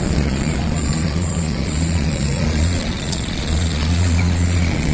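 Outdoor ambience: a low steady rumble, with faint insect chirping high up repeating about twice a second.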